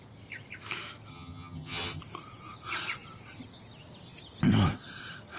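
A man breathing hard in fright: soft rasping breaths about once a second, then two loud gasps with falling pitch near the end, as he chokes for air after a nightmare.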